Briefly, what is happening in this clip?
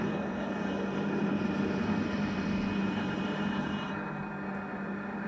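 Bernardo Profi 400 V three-phase metal lathe running with a steady whine, drilling into the spinning workpiece with a twist drill fed from the tailstock chuck.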